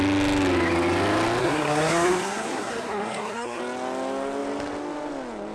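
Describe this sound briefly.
A BMW X5M's twin-turbo V8 and a supercharged Audi S4 launching at full throttle in a drag race.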